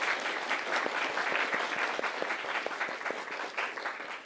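A roomful of people applauding, the clapping thinning out near the end.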